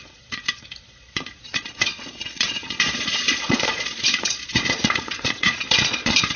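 Popcorn kernels popping in a pot on the stove over a hissing sizzle. There are a few scattered pops at first, then they come thick and fast from about one and a half seconds in.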